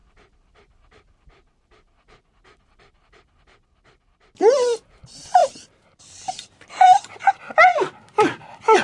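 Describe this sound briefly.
A dog panting quickly and faintly.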